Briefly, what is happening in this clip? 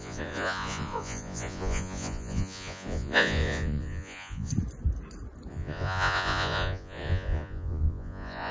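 Irregular crunching footsteps through deep snow.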